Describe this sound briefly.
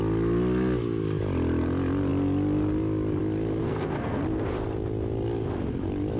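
Pit bike engine revving hard while being ridden along a dirt trail.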